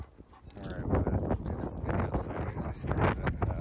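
Mostly a man talking, over a steady low wind rumble on the microphone.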